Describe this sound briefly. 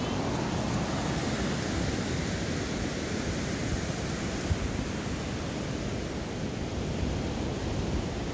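Steady low noise of wind buffeting the microphone over the wash of surf.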